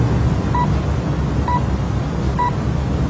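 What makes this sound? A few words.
heart monitor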